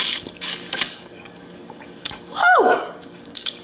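Close-up wet chewing and biting of a sauce-covered boiled shrimp in the first second. About two and a half seconds in comes a brief high vocal sound sliding down in pitch, the loudest sound, followed by a few small clicks.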